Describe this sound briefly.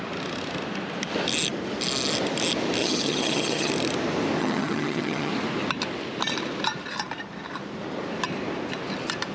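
Ocean surf washing onto the shore.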